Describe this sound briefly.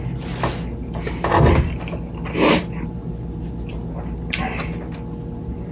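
A man eating with a full mouth, breathing heavily through his nose.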